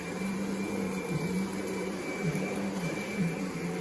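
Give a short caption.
Kirby Sentria upright vacuum running steadily while it is pushed back and forth over carpet. A high whine sits over a low motor hum whose pitch dips now and then.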